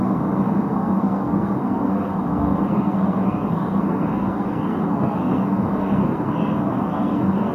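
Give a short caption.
Steady background noise with a constant low hum, and faint, brief high chirps now and then.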